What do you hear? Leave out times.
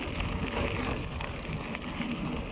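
Mountain bike rolling along a dirt singletrack: a continuous rumble and crunch of tyres and bike rattle, with a few sharp clicks.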